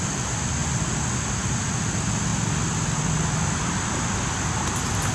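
Steady outdoor background noise: an even low hiss with a continuous high-pitched band and a faint low hum, with no distinct events.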